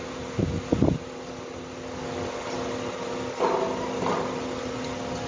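Steady hum of a workshop fan, with a couple of dull knocks about a second in and a few short clatters a little later as metal parts are handled on the bench.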